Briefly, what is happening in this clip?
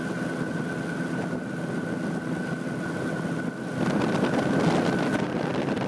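Light aircraft in flight, heard from the cockpit: steady engine drone and wind rushing over the microphone.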